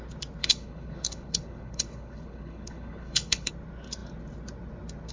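Magnetic fidget slider clicking as its halves are slid and snap into place: a dozen or so sharp clicks at irregular intervals, with a quick run of three about three seconds in.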